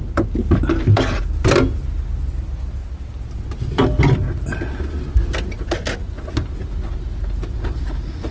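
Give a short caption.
Milwaukee cordless drill/driver running in a series of short bursts, about seven loud ones and a few weaker ones, as it backs screws out of the ice maker's mounting frame.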